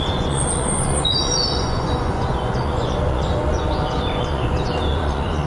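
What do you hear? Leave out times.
Small birds chirping and trilling in short bursts throughout, over a steady low background rumble.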